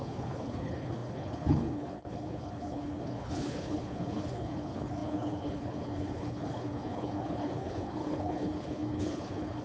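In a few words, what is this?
air conditioner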